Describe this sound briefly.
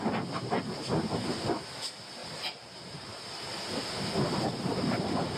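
Wind buffeting an outdoor microphone, an irregular rumbling noise that swells and fades in gusts, with a few short knocks.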